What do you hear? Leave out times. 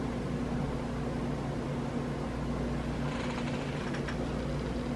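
Steady low room hum with a few faint held tones, unchanging throughout; the lipstick going on makes no distinct sound.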